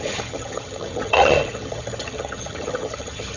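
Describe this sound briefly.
Chicken broth bubbling at a boil in an aluminium pot.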